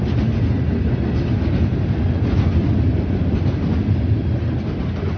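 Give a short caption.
Freight cars of a manifest train rolling past: a steady rumble of steel wheels on rail with the clickety-clack of wheels over rail joints.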